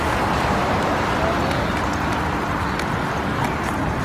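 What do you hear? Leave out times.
Steady outdoor city background noise with road traffic, and a few faint clicks.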